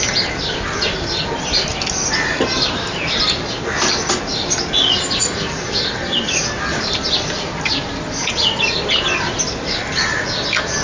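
Small birds chirping over and over, many short calls, some dropping in pitch, with a few sharp clicks now and then.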